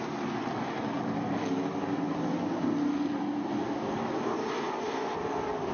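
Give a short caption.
A pack of late model stock cars' V8 engines racing around a short oval track. The engine note rises and falls in waves as the cars accelerate and lift through the turns.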